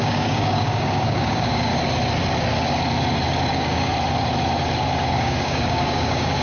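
Stucco pump's engine running steadily at a constant speed while stucco is sprayed, with an even hiss over the hum.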